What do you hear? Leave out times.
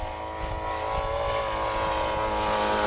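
Radio-controlled model airplane flying, its motor and propeller running steadily.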